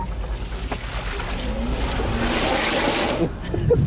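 Golf cart tyres ploughing through a mud puddle: a hiss of spraying water and mud that builds up, is loudest about three seconds in, then stops suddenly, over a steady low hum.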